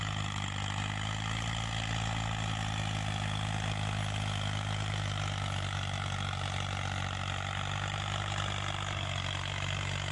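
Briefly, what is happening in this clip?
Massey Ferguson 240 tractor's three-cylinder Perkins diesel engine running steadily under load as it pulls a trailer heaped with soil, its pitch shifting a few times.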